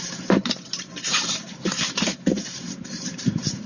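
Plastic cling wrap crinkling and rustling as it is handled and pressed over a glass mixing bowl, in irregular crackles with a sharp tick about half a second in.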